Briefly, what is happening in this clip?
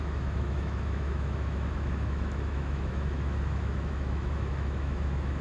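A steady low hum that stays constant throughout, with a few faint sharp clicks from handling small parts at a workbench.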